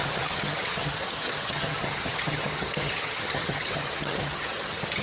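Oil sizzling steadily around four potato tikkis shallow-frying in a nonstick frying pan, with scattered small crackles and pops.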